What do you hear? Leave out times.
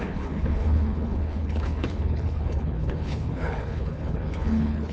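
Steady low rumble from a mountain bike rolling over concrete with wind on an action-camera microphone, with scattered clicks and rattles from the bike.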